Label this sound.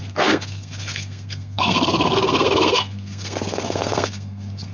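cloth rubbing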